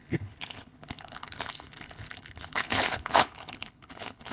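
Wrapper of a 1991 Pro Set football card pack crinkling and tearing as it is ripped open by hand, in a run of irregular rustling bursts, loudest about three seconds in.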